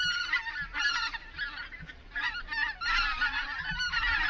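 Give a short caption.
A flock of geese honking.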